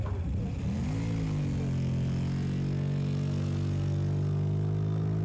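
A motor vehicle engine close by, rising in pitch about a second in and then running steadily at the higher pitch.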